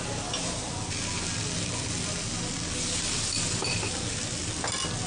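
Thin monjayaki batter sizzling on a hot iron teppanyaki griddle, with a metal spatula scraping the plate. Two sharper scrapes come about three and a half and four and a half seconds in.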